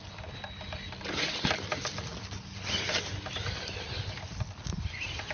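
Tamiya Rock Socker electric RC crawler truck driving over grass and dry fallen leaves: a steady low hum of its motor and gearing, with crunching leaf rustles about every second or two.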